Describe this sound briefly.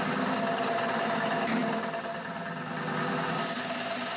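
Hydraulic angle cutting machine's hydraulic power pack running with a steady buzzing drone that eases off in level a few times, with a few sharp metallic knocks from the machine.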